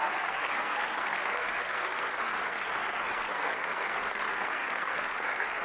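Audience applauding steadily at the end of a choir performance, dying down near the end.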